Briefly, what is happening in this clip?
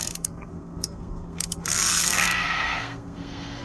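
Spinning fishing reel ratcheting and whirring in spells as line is worked against a hooked red drum, over a steady low hum.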